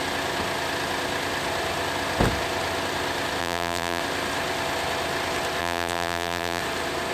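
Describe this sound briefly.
A car engine idling steadily.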